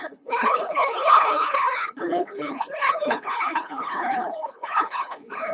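Young children's voices chattering and calling out, one voice loudest about half a second to one and a half seconds in.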